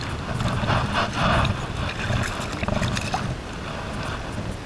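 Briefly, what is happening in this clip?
Spinning reel being wound in on a lure retrieve.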